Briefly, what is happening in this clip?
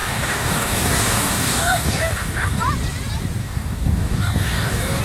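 Steady rush of ocean surf and wind.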